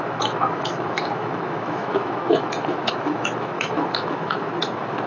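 Close-up eating sounds of rice and mutton trotter curry eaten by hand: chewing with short wet mouth clicks, a few a second, over steady low room noise, with one slightly louder knock about halfway through.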